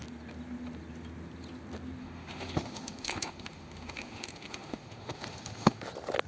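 Dry grass, twigs and leaf litter rustling and crackling as a hand rummages through them, in scattered small clicks that grow busier in the second half, with one sharp snap about five and a half seconds in.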